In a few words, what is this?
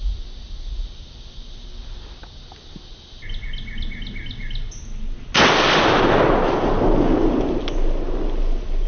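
shotgun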